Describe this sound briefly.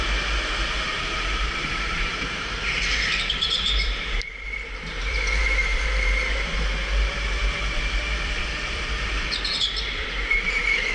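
Electric indoor rental go-kart running at speed. Its motor whine rises and falls as it accelerates and slows through the corners, over tyre and track noise. Wind buffets the onboard camera's microphone.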